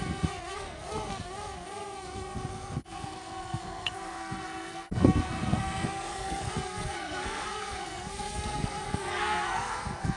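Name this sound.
drone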